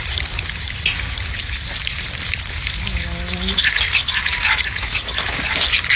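Outdoor ambience: a steady low rumble with many quick crackling ticks that grow busier in the second half, and one brief low call about three seconds in.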